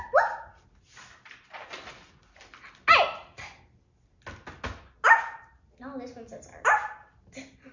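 A young girl imitating a puppy's barks, several short high yips (two close together at the start, then others spread through), with quiet child talk in between.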